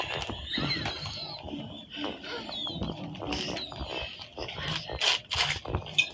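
A cat's small squeaks and clicks as it eats broccoli off a plate, played from a TV soundtrack. There is a louder sound near the end.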